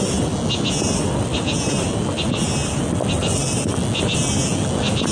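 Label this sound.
insects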